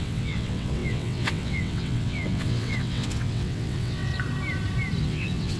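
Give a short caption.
Outdoor ambience of birds chirping.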